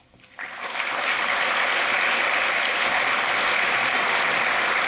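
Audience applauding, starting about half a second in and building quickly to a steady level.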